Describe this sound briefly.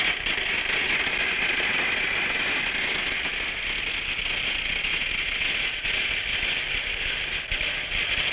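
Steady hissing, rattling machine noise of dock work: a forklift carrying a log across the quay, heard on an old film soundtrack.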